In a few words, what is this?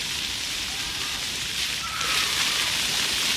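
fountain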